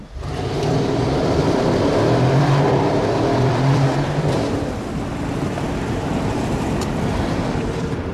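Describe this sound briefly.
Mercedes ML63 AMG's 5.5-litre biturbo V8 under hard acceleration, heard from inside the cabin.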